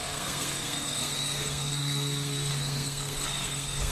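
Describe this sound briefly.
Quadcopter drone buzzing in flight, its high propeller whine wavering up and down in pitch as it manoeuvres.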